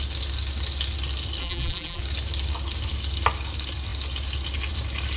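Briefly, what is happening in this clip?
Butter sizzling and foaming as it melts in a nonstick wok over low heat, stirred with a wooden spatula, with a few sharp clicks now and then. A steady low hum runs underneath.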